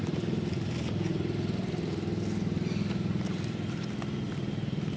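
An engine running steadily with a fast low pulsing, with a few faint clicks over it.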